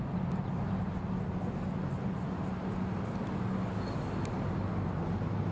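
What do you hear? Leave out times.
Engine running steadily with a low, even hum that does not change.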